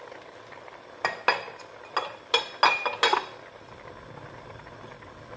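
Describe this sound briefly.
Spinach stew simmering in a stainless steel pot with a steady low bubbling hiss.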